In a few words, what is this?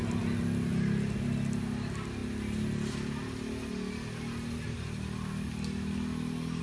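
vehicle engine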